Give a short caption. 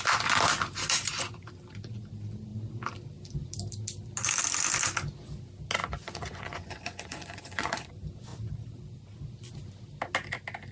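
Small plastic and metal clicks and rattles from a precision screwdriver kit and its plastic bit case as screws are taken out of a laptop's bottom cover.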